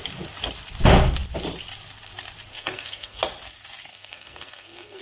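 Chicken seekh kebabs sizzling in hot oil in a non-stick frying pan, a steady high hiss. A few clicks and knocks of a fork against the pan as the fried kebabs are lifted out, the loudest knock about half a second in.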